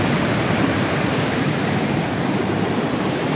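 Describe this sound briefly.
Steady rush of a small, fast-flowing rocky stream in spate, water pouring over stones.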